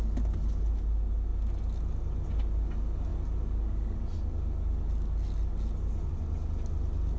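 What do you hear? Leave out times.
Boat engine running steadily at idle, a constant low rumble with a few sharp clicks over it.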